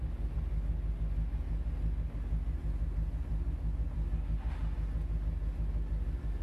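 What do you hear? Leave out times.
Ford 390 V8 idling with a steady low rumble through glasspack mufflers while the 1964 Thunderbird's power convertible top mechanism runs, raising the rear deck lid and folding the top.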